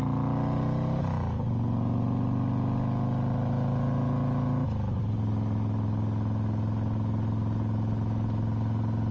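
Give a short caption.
2001 Harley-Davidson Road King's Twin Cam 88 V-twin engine under way. It revs up through the gears.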